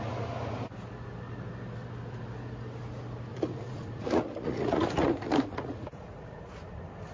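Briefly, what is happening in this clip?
Large electric floor fan running with a steady hum.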